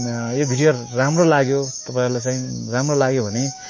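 A man talking, over a high-pitched insect chorus that swells and fades in a steady rhythm, a little under twice a second.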